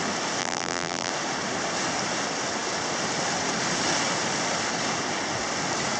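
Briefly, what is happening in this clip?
Fast-flowing river rushing steadily around waders.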